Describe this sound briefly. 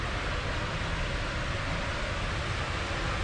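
Water rushing through an enclosed WhiteWater West drop-slide tube as a rider slides fast down it, a loud steady rush.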